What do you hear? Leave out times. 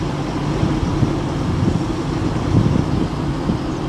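Steady engine hum and tyre noise of a vehicle driving at cruising speed on a paved road.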